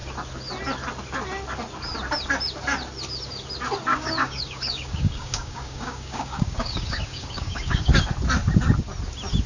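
A flock of domestic ducks calling, a busy mix of quacks and many short high-pitched calls. From about six and a half seconds in, an irregular low rumble comes in and is the loudest sound.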